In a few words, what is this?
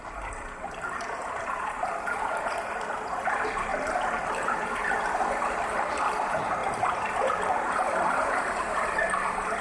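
rushing noise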